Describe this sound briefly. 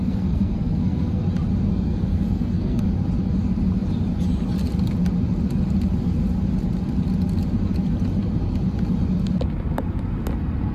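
Steady rumble of airflow and engine noise inside the cabin of an Airbus A380 descending on approach with its flaps extended.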